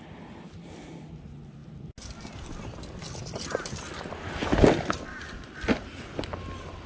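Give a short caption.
Handling noise: scattered knocks and rustles of fishing gear being moved about.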